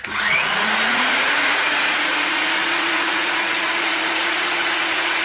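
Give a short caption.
Large 2300 W angle grinder switched on and free-running.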